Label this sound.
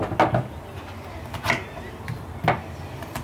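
tap water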